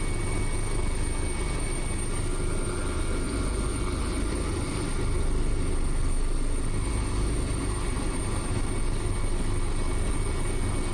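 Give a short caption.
Helicopter heard from inside the cockpit, a loud, steady drone of rotor and engine with a thin high-pitched whine running over it.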